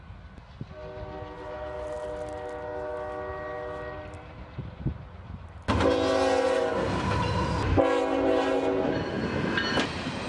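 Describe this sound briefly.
Nathan K3LA three-chime locomotive air horn sounding the grade-crossing signal: long, long, short, long.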